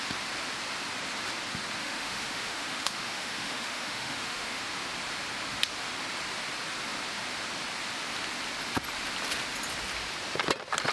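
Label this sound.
hammer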